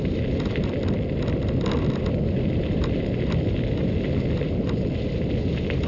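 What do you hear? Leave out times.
Steady low rumble of wind and tyre noise while riding a Xiaomi M365 electric scooter.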